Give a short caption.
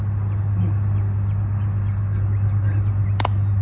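A steady low hum under faint outdoor background.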